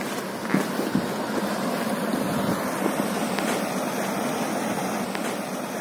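A few footsteps on rock early on, then a steady rushing outdoor background noise that fades near the end.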